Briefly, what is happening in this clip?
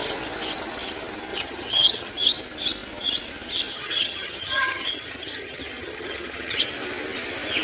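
Streak-eared bulbul nestling begging.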